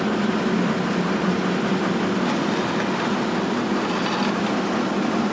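Steady low rumble of noise, even throughout, with no clear tone or rhythm.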